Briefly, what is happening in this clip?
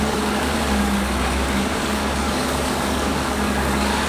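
Diesel engine of a Zoomlion ZE210E crawler excavator running steadily under load as it digs mud, a continuous low drone whose level rises and falls a little as the hydraulics work.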